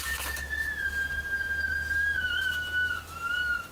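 A faint, thin whistling tone that drifts slowly down in pitch, over a low hum. Both stop shortly before the end.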